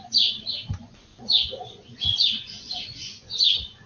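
A small bird chirping repeatedly, faint: short, high chirps that slide downward, some in quick pairs, spread across the few seconds.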